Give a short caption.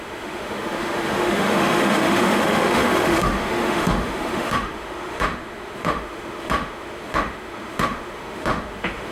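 Hand hammer forging a red-hot iron bar on an anvil.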